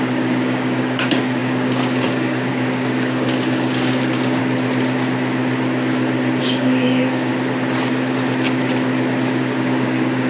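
A steady low machine hum with a droning tone runs throughout. There is a sharp click about one and a half seconds in, and light crinkles and rustles of a plastic bag of shredded cheese being handled in the second half.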